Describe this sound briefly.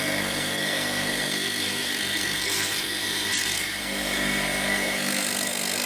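Hand sanding of red paint: rhythmic rubbing strokes that quicken into denser scrubbing. After a short pause, a bench buffing machine spins up with a rising whine and runs steadily with a high steady tone while a small brass tube is buffed on its wheel; this machine is the loudest sound.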